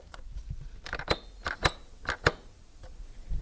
Sound effects > Other mechanisms, engines, machines
Vaccuum buttons and switches
rotary switch from my vaccuum
rotary, switch, vaccuum